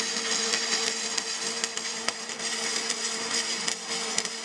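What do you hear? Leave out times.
Stick welding with an E308-16 stainless steel electrode on DCEP: a steady crackling arc with frequent sharp pops and a constant hum underneath.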